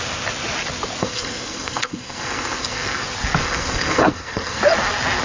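Steady rushing of wind and water around a bass boat, with light clicks and two sharp knocks on the boat, one about one and a half seconds in and a louder one about four seconds in.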